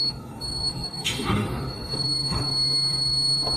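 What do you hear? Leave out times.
Insulation resistance tester sounding a steady high-pitched beep while it applies about 500 V DC test voltage to the motor windings.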